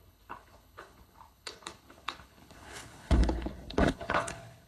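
A few faint clicks from drinking out of a plastic water bottle, then about three seconds in a sudden loud thump and a second of knocks and rustling as the recording device is picked up and handled right against its microphone.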